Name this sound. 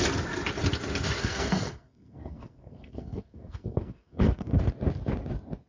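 water tap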